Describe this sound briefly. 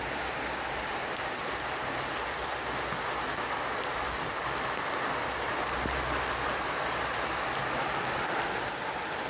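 Steady rain falling: an even hiss with scattered ticks of drops.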